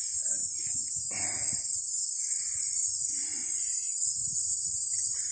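Insects buzzing steadily in a high-pitched chorus, with soft, irregular rustles close by about once a second.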